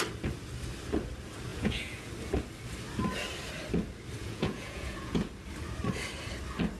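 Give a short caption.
Feet landing on a tiled floor during jumping switch lunges.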